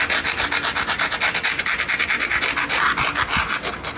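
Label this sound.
abrading stone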